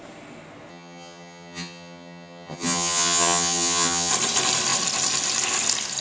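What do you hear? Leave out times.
2000s Crane Plumbing urinal flushed by its chrome flushometer valve.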